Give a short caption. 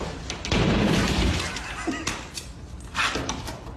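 Drywall smashing as an arm punches through it from the other side.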